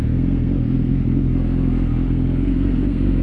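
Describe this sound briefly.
BMW S1000R inline-four engine running at low revs as the bike creeps through slow traffic.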